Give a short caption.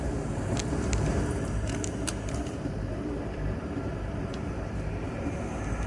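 Road noise from a car driving along a city avenue.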